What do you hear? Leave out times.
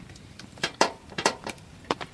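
Firewood burning in a small tent wood stove, crackling with irregular sharp pops and snaps.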